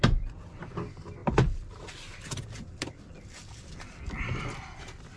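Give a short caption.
Plastic retaining clips of a 2019 Chevrolet Impala's rear door trim panel popping loose as the panel is pulled away from the metal door.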